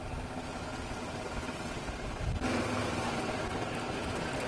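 Golf cart running as it drives along a path, a steady hum and rumble that gets louder about two and a half seconds in.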